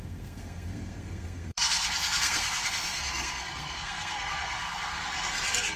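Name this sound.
traffic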